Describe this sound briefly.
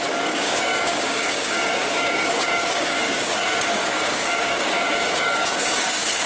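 A Hankyu electric train running close past a level crossing, its wheels clattering over the rail joints. Over it the crossing's warning bell rings steadily.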